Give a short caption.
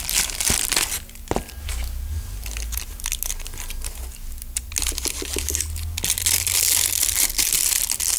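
Clear plastic packaging around a battery acid pack being torn open and crinkled by hand, an irregular crackling with scattered sharp snaps.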